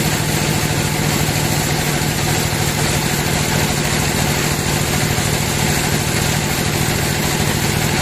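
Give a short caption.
Band sawmill running steadily as its blade cuts lengthwise through a teak log: a constant mechanical drone with a strong low hum.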